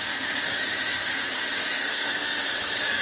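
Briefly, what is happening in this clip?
Black & Decker 20V cordless drill driving a 40 mm metal hole saw into a wooden board. It runs steadily with a high-pitched whine.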